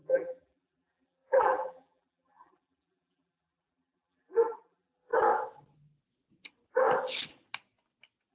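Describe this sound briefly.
A dog barking, about eight single barks at irregular intervals.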